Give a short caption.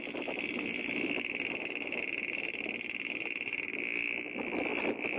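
A vehicle driving along a road, heard from inside: steady engine and road noise under a constant high whine.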